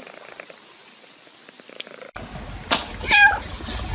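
A long-haired cat purring faintly, close up. About two seconds in, the sound cuts to outdoor background rumble, with a sharp click followed by a short cat meow.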